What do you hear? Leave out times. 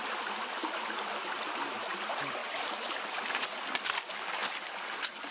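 Stream water running and trickling, with scattered splashes and knocks.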